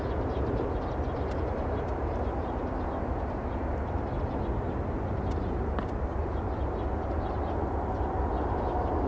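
Jet noise from an approaching Airbus A380-841's four Rolls-Royce Trent 900 engines on final approach: a steady low rumble that grows slightly louder, with a steady engine whine joining about two-thirds of the way through.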